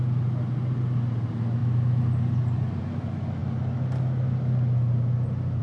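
Isuzu SUV's engine running as it rolls slowly along at low speed, a steady low hum.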